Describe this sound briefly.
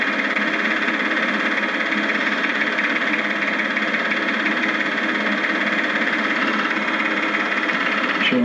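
Super 8 film projector running.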